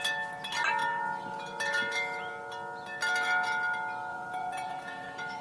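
Large 50-inch tubular wind chime with long dark tubes, struck several times by its centre striker. The tones ring on and overlap, and the sharpest strike comes about half a second in.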